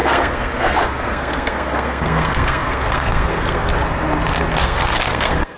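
Handling of a plastic power adapter and its cord as the plug is pushed in: scattered clicks and rustles, a few early and a cluster near the end, over a steady low hum.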